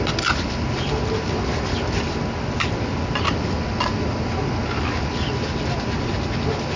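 Small hand trowel working wet cement mixed with basalt fiber chop: a few short scrapes and taps of the blade, about six in all, the sharpest near the start, around two and a half seconds in and near the end, over a steady background noise.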